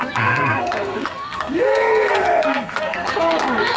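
Spectators and young players cheering and shouting over a game-ending win, several excited voices at once, the loudest shout about two seconds in, with scattered sharp claps.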